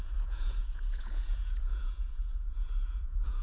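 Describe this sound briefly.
Water sloshing and lapping against a stand-up paddleboard, mixed with wind buffeting the board-mounted action camera's microphone as a heavy low rumble.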